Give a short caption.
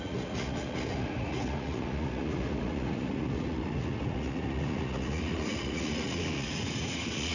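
Electric multiple-unit trains moving through the station.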